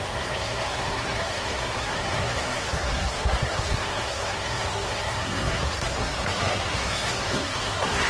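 Chicken pieces simmering in their own juices in a pan on a gas stove, a steady hiss, with a few faint clicks and some louder scraping near the end.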